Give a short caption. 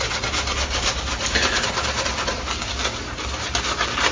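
Wolf Whiskers shaving brush scrubbing rapidly over a bare scalp, building a shaving-soap lather: a continuous bristly rubbing made of many quick strokes.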